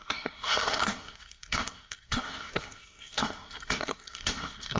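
Dry grass stems and dead leaves snapping and crunching as someone pushes through dense undergrowth on foot: a dozen or so irregular sharp cracks, with a short stretch of rustling about a second in.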